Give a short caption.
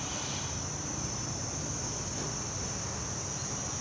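Steady high-pitched buzzing of insects, with a low rumble underneath from a distant diesel train approaching.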